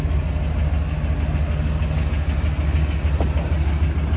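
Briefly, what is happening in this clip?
1964 Pontiac GTO's 389 V8 idling steadily.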